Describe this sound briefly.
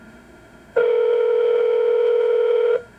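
Telephone ringback tone heard through a phone's speaker.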